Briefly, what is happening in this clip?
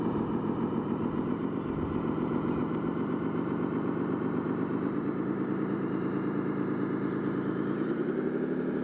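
Radio-controlled model bulldozer running as it pushes dirt.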